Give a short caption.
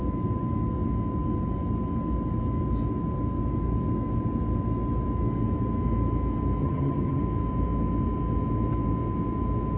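Airbus A321neo cabin noise during the climb, heard beside the engine: the CFM LEAP-1A turbofan's steady rumble and rush at climb power, with a clear, steady high whine on top.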